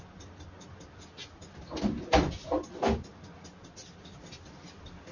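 Countertop electric oven's hinged glass door being opened: a few sharp clunks and knocks about halfway through, over a faint, fast, steady ticking.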